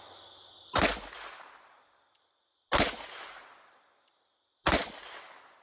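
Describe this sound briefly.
Ten 9mm pistol shots in two strings of five, each shot with a short echoing tail.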